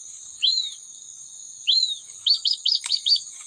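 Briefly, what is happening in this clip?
White-breasted waterhen calls.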